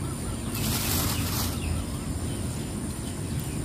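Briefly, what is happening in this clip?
Outdoor ambience: a steady high-pitched drone typical of insects, many short chirps repeating throughout, and a low, even background rumble.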